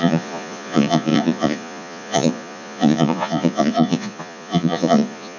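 Typing on a computer keyboard: runs of quick key clicks in short bursts with brief pauses between them.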